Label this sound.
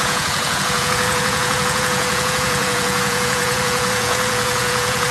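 vacuum cleaner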